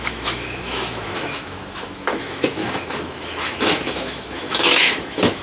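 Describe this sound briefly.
Sharp clunks of a side-by-side's suspension seat being set into its quick-release seat mounts.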